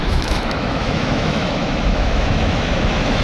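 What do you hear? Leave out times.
Small sea waves breaking and washing up a sand beach, the surf swelling and easing, with wind gusting on the microphone.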